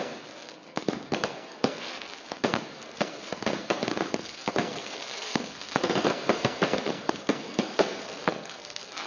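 Aerial fireworks bursting close overhead: a dense, continuous string of sharp pops and bangs, with heavier volleys about five and a half seconds in and again near the end.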